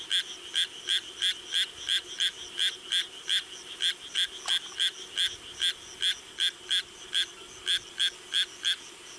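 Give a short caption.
Japanese tree frog (Hyla japonica) calling.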